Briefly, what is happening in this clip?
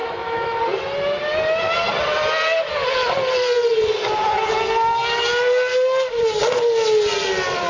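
Formula One cars' 2.4-litre V8 engines at high revs, the pitch climbing under acceleration and sliding down under braking several times over, with quick steps in pitch at the gear changes.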